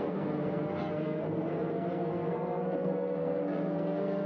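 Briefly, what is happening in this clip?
A pack of Abarth 500 race cars with small four-cylinder engines accelerating hard.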